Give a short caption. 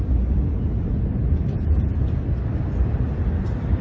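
Fast-flowing floodwater rushing through a street: a loud, steady rush of water.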